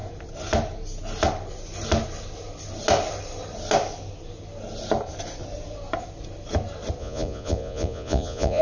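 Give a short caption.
Kitchen knife chopping pumpkin strips into pieces on a cutting board.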